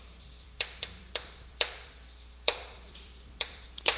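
Chalk tapping and scraping on a blackboard while words are written: a string of irregular sharp ticks, several in quick succession near the end.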